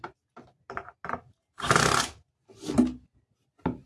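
Cordless drill driving a screw through a plastic bucket wall into a wooden leg, in several short bursts; the longest and loudest comes about two seconds in.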